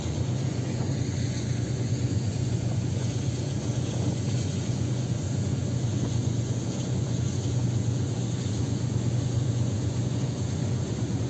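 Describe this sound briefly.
Diesel-electric locomotive engine working under load on a steep climb, a steady deep drone with the rush of the moving train over it.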